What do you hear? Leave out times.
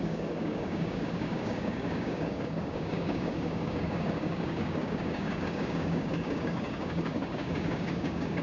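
Covered hopper cars of a freight train rolling past, steel wheels clickety-clacking over the rail joints in a steady run.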